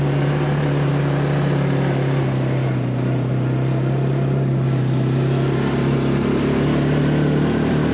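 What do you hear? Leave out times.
Engine of a side-by-side utility vehicle running as it is driven.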